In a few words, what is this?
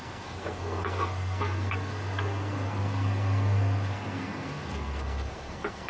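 mechanical hum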